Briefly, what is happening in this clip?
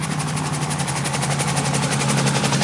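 Autogyro flying past low overhead.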